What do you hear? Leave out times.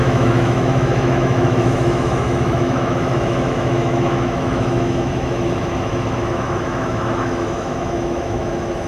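NJ Transit PL42AC diesel locomotive hauling a commuter train away, its engine drone steady and slowly fading.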